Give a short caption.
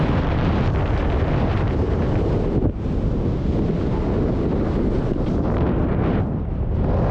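Wind rushing over a GoPro action camera's microphone as a snowboard rides fast downhill, mixed with the board scraping through chewed-up snow. The noise is loud and continuous, with a few brief lulls.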